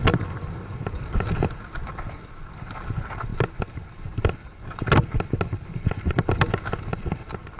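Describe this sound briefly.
Mountain bike descending a rough dirt trail.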